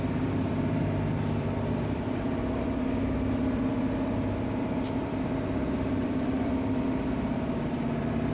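Passenger boat's engines running steadily underway, a loud, even drone with a low hum, heard from inside the enclosed passenger cabin.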